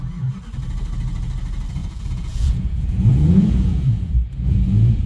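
Twin-turbo V10 engine firing up on a cold start and running a loud, uneven idle, the revs rising and falling about three seconds in. Its cold-start fueling has been cut back a lot, and the owner thinks it probably needs readjusting.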